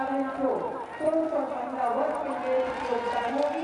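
A man's voice over a stadium public-address loudspeaker, echoing so that the words are hard to make out.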